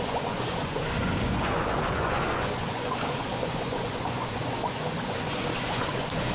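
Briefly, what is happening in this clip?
Dry ice fizzing and crackling on a volcano cake, a steady bubbling hiss.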